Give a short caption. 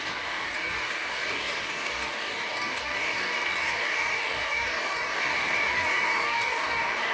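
Model freight train rolling past on curved sectional track.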